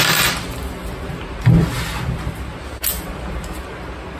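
Metal clinks from tools and small engine parts: a short ringing clatter at the start, a knock a little under two seconds in and a sharp click about three seconds in. The 27 mm nut has just been loosened and is being worked off.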